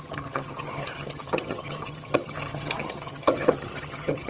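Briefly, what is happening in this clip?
Braising sauce thickened with potato starch sizzling and bubbling in a pan while it is cooked down, with a wooden spatula stirring through it. Irregular knocks and scrapes of the spatula against the pan are scattered throughout.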